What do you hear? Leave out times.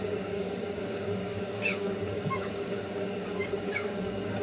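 Buttered baguette slices sizzling in a frying pan over a gas stove.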